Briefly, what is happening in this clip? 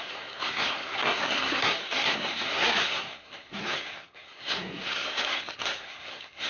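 Plastic packaging bags crinkling and crackling as they are handled and opened.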